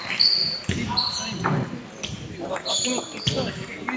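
Indistinct voices in a large, echoing sports hall, with a couple of sharp knocks of table tennis balls, about a second in and again near the end.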